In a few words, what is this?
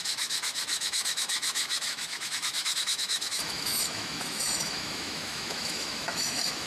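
scraping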